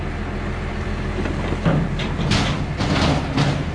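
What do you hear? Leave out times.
An engine running steadily at a low pitch.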